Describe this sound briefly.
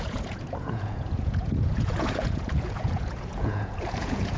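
Rushing water from a dam's tailwater with wind buffeting the microphone.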